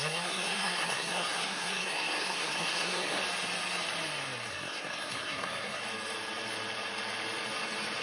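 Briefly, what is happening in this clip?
Hom Geek 2000 W countertop blender motor running at high speed, blending a liquid smoothie.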